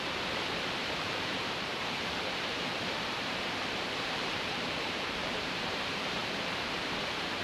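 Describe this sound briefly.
Waterfall: a steady, even rush of falling water that never changes.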